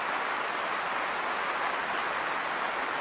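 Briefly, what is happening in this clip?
Steady rain falling: an even hiss with scattered sharp drip ticks.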